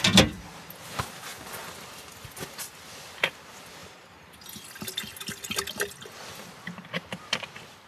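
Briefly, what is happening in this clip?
Gear being handled on a metal tailgate shelf: an irregular string of knocks, clicks and clatters as a carafe, a bottle and a backpack are set down and moved.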